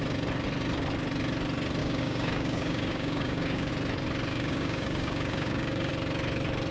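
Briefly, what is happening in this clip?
An engine running steadily at an even speed, a constant low drone that does not change.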